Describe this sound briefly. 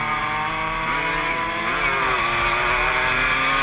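Suzuki AX100 two-stroke single-cylinder race engines, heard from on board, revving hard through the gears. The pitch climbs and drops again and again with the gear changes and with easing off for the corners.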